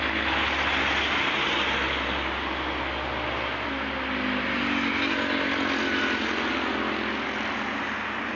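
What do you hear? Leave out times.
Road traffic going by: motorcycles, cars and trucks passing one after another over a steady rush of tyre noise, their engine notes rising and falling in pitch as they pass.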